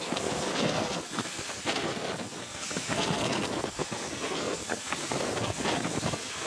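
Gusting storm wind buffeting the microphone in uneven blasts, over the rush of heavy surf from storm waves breaking.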